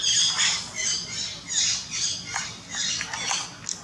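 Baby macaque squealing in high, thin, wavering cries while its mother holds it down, followed by a few sharp clicks in the second half.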